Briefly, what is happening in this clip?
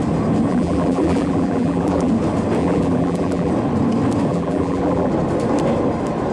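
A 185 series electric train running along the line, heard from inside the driver's cab: steady running noise from the motors and wheels on the rails. Scattered clicks come from the wheels passing over rail joints.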